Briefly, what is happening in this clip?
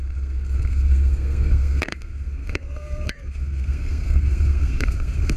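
ATV on the move: a loud, steady low rumble of engine and wind on the microphone.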